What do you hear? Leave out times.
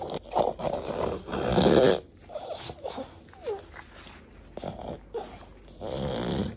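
French bulldog snorting and huffing in short, noisy breaths.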